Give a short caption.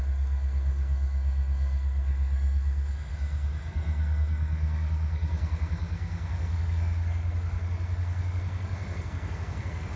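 Metra MP36PH diesel locomotive's EMD 16-cylinder two-stroke engine idling.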